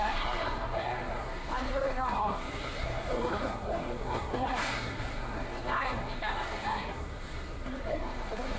Chat between elderly
Binaural recordings